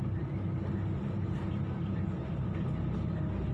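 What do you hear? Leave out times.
Interior of a Volvo B12BLE city bus on the move: its rear-mounted diesel engine gives a steady low drone under road noise.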